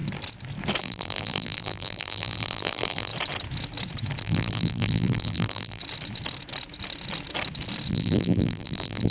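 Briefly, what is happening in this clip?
Bicycle rattling over a rough dirt and cobbled track: a dense, continuous clatter of small knocks, broken now and then by patches of low wind rumble on the microphone.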